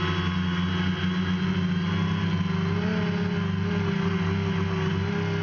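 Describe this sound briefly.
Multirotor drone's electric motors and propellers buzzing steadily, heard close up from the drone itself, the pitch drifting slightly up and down as the motor speeds change in flight.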